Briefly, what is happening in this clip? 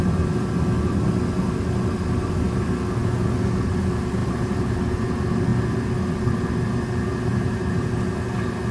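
A steady low machine hum with a few constant tones, like a motor running.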